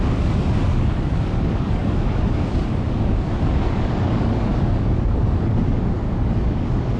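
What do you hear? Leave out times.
Storm-driven sea surf crashing and washing over rocks, with strong wind buffeting the microphone in a continuous low rumble.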